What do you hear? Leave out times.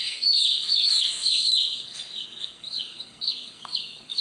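A brood of day-old Light Brahma chicks peeping.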